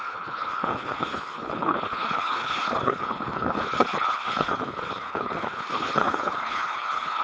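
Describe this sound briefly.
Boat running fast over open sea: a steady rush of wind on the housed action camera's microphone and the motor's drone, with the hull slapping irregularly on the waves and spray from the bow wave.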